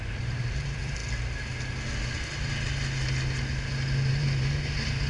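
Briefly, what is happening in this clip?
Polaris Ranger 6x6 UTV engine running as it manoeuvres, its pitch rising and falling.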